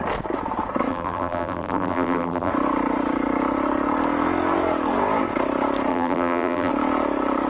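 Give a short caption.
Dirt bike engine running under load up a steep hill climb.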